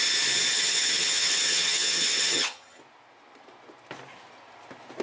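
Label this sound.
power drill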